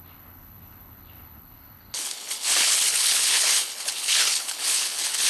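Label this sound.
footsteps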